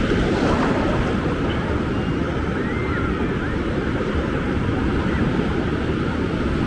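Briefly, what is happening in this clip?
Caspian Sea surf: small waves breaking and washing up a sandy beach in a steady rush.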